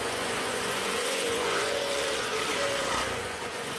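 Motorcycle engine running hard and revving as the bike circles the vertical wooden wall of a well-of-death drum. The engine note climbs a little over a second in, holds, drops, then rises briefly again.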